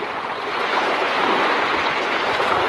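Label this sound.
waves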